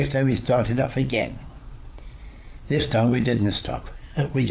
Blechhammer, Kędzierzyn-Koźle, Poland - A POW Remembers
An aural document by Harold Pitt, POW No 5585 who was captured 26th May 1940 and spent some years at this spot in Bau und Arbeits Battallion (BAB) 21, a work camp for British Prisoners of War. He was liberated by the Americans in April 1945. He died 10th April (my birthday) 2011 aged 93. He was my father.